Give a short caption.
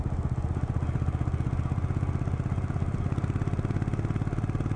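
Motorcycle engine running steadily at cruising speed, heard from the rider's seat with wind and road noise.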